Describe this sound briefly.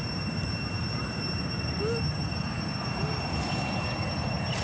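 A few short, faint rising-and-falling squeaks from macaques, over a steady low rumble and a thin, steady high-pitched whine.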